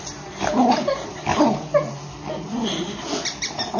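Yorkshire terrier making a series of short, pitched vocal sounds as it wrestles with a toy.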